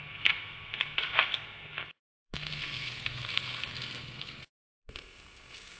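Water sounds of food being washed by hand in a kitchen sink. First come a few splashes and knocks as whole fish are handled in a basin of water. Then tap water runs steadily over lettuce leaves being rinsed, broken twice by brief dead silences.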